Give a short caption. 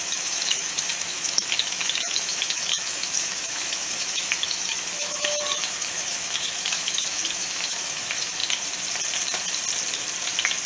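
Chunks of chicken frying in oil in a skillet.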